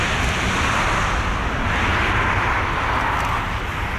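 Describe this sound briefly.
Airbus A350-900's Rolls-Royce Trent XWB jet engines at low taxi power.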